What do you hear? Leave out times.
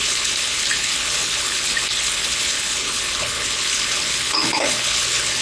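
Onions and sliced mushrooms sizzling in butter and oil in a pan over medium-high heat: a steady frying hiss.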